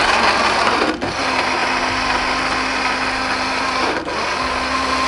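Small electric kitchen grinder running at full speed, grinding tomatoes into a paste. It runs in three stretches, with brief stops about a second in and about four seconds in.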